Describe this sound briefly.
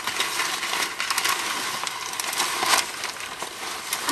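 Hands rummaging through small items inside a car while searching for a memory card: continuous rustling and crinkling with scattered small clicks and knocks.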